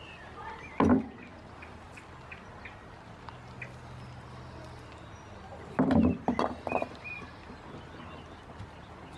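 Concrete paving stones knocking against each other as they are handled: one knock about half a second in, then several knocks close together about five and a half seconds in.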